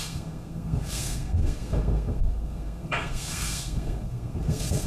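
Sneakered feet stepping back and forth on a wooden floor during supported reverse lunges: soft thuds and creaks, with a sharper creak about three seconds in. A short soft hiss comes about every second and a half.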